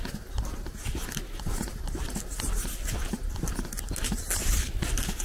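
Footsteps of a person walking on a sandy dirt road, a series of soft crunching steps over a low rumble.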